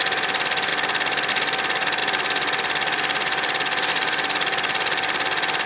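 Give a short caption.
Steady mechanical whir of a film projector running, with a constant whine over it.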